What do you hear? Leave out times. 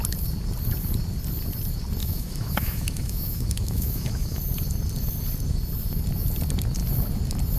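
Wood campfire crackling, with many sharp pops over a low rumble of flames.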